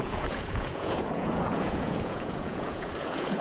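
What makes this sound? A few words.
wind and surf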